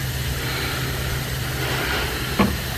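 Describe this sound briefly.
Hand spanner or ratchet clicking in short, irregular strokes as a small 10 mm nut on a suspension ride-height sensor is nipped up by hand.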